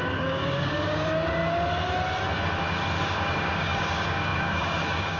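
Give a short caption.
Harrison metal lathe starting up.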